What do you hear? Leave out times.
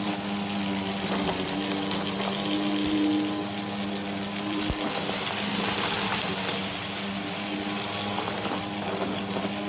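Upright vacuum cleaner running on carpet with a steady motor whine, its hiss swelling and falling as it is pushed back and forth. A few sharp clicks of grit and debris being sucked up.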